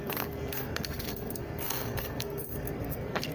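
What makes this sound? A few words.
coins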